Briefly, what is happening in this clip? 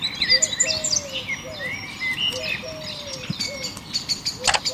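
Birds chirping and calling, with many short, quick notes over one another.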